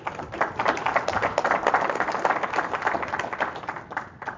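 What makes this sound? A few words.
applause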